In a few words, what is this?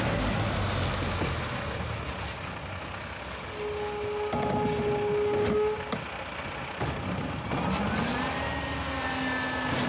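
garbage truck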